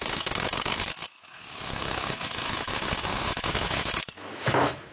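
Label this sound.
hacksaw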